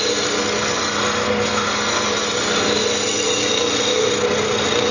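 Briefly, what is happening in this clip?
A hand-held turning tool cutting along an arbutus blank spinning on a wood lathe.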